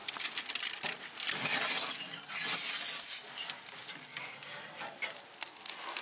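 A hot baking tray of fish and vegetables sizzling as it is pulled from the oven, with clinks and knocks of metal and glass. A louder hiss runs through the middle, from about one and a half to three and a half seconds in.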